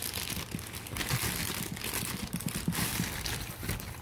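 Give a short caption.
Plastic packaging crinkling and rustling as it is handled, in many small irregular crackles.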